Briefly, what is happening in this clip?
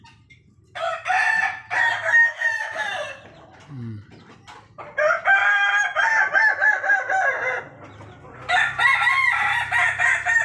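Roosters crowing one after another: six long crows, one of them fainter.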